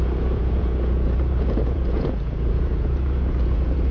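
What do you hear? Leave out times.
Motor scooter engine running while riding over a rocky gravel road, under a heavy low rumble, with scattered knocks and rattles from the rough surface.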